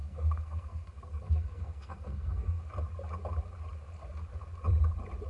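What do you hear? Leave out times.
Shallow water lapping and sloshing against a small trimaran's hull right at the waterline, heard as an uneven low rumble that surges irregularly, with a few small knocks.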